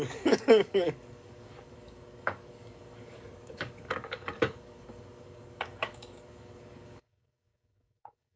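A short laugh, then scattered light metal clinks and taps as steel die blocks are handled and set into a coin ring press, over a steady hum that cuts out about six and a half seconds in.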